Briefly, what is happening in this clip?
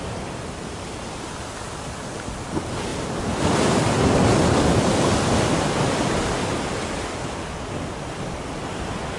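Ocean surf breaking on a beach.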